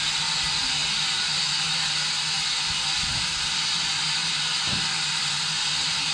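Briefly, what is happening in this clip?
Small steam tank locomotive hissing steam steadily, an even high hiss with a low steady hum beneath it and no exhaust beats.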